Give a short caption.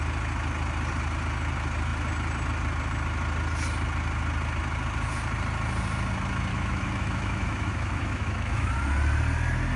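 City transit bus pulling away from the curb: a heavy low engine sound.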